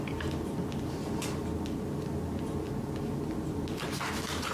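Low, steady room hum with a few soft ticks and light rustles from hands handling a glossy magazine's pages, a little busier about four seconds in.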